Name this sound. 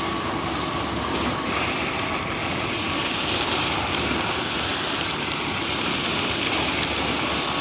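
concrete pump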